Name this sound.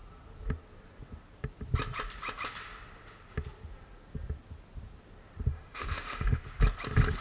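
airsoft gun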